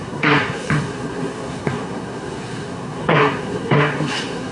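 Barreled action of a rifle knocking into a Magpul American Hunter polymer stock as it is pressed down and seated: a sharp clunk about half a second in, a couple of fainter taps, then two more sharp clunks a little past three seconds and at about four seconds.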